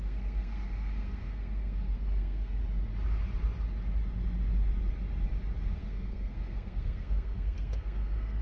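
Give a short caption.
Road and engine noise heard inside a moving car's cabin: a steady low rumble.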